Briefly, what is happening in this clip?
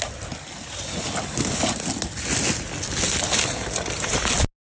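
Dry leaves and grass rustling and crackling as a Harris hawk moves over its kill, with scattered sharp crackles.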